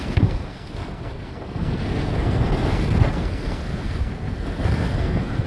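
Storm-force wind blasting across the microphone: a loud, continuous rushing noise with gusts. The sound changes abruptly near the end as one clip gives way to the next.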